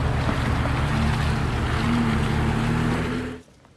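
Jeep Wrangler engine running at low speed as it crawls along a muddy track, under a steady rushing noise. It cuts off suddenly near the end.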